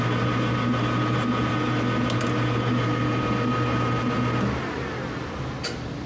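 Metal lathe running with its chuck spinning, a steady hum with a whine above it, then switched off about four and a half seconds in and spinning down. A couple of sharp clicks come about two seconds in and another near the end.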